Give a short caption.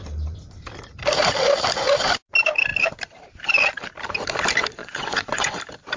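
Improvised home-made lathe turning a steel sleeve against a tool bit.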